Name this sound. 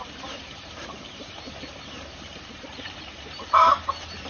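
chicken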